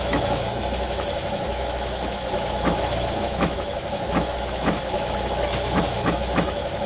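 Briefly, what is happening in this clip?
Small electric gear motor of a miniature DIY concrete mixer, switched on suddenly and running steadily as it turns the drum: a constant hum with irregular light clicks and ticks.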